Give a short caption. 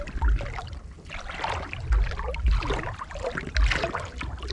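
Water sloshing and splashing in irregular surges, with a low rumble underneath.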